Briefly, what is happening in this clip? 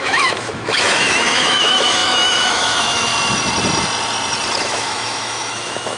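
Electric motor and gear drive of an Axial RC Jeep Cherokee crawler whining as it is driven over crusted snow.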